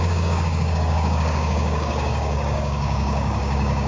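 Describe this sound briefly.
Mercedes six-litre six-cylinder turbo diesel truck engine running at low revs as the truck creeps forward under its own power.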